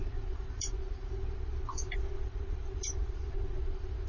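Three light computer-mouse clicks about a second apart, over a faint steady hum.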